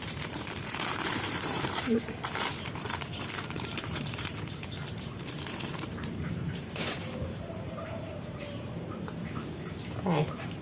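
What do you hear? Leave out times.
Thin clear plastic film crinkling as an individually wrapped processed cheese slice is peeled open by hand.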